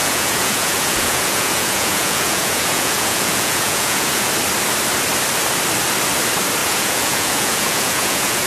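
Rushing water of a rocky stream: a steady, even hiss with no breaks or changes.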